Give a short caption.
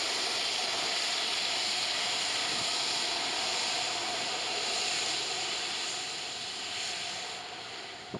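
Jet engines of an Air Malta Airbus A320-family airliner at takeoff power through the roll and climb-out.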